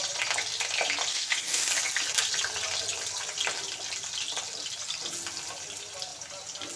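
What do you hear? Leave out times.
Potato chunks frying in hot mustard oil in a kadai.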